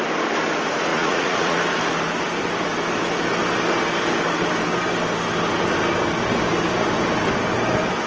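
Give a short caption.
Toyota 4x4's engine running steadily at low speed, with tyres rolling over a rocky dirt track, heard from inside the cab.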